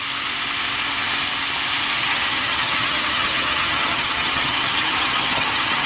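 Drops of besan batter falling through a slotted spoon into hot oil and deep-frying as boondi: a dense, steady sizzle with fine crackles.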